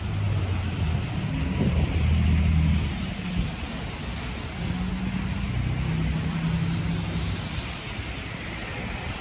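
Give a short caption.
Gusty wind buffeting the phone's microphone in uneven low rumbles, over the hiss of street traffic that swells and fades as cars pass.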